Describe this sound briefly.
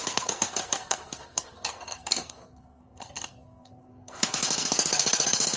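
Corded electric demolition hammer (breaker) chiselling into rock, hammering continuously.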